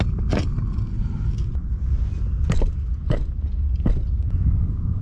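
Flat stones knocked against each other as they are set into place for a fireplace: a few light clacks, then three loud, sharp knocks under a second apart near the middle, over a steady low rumble.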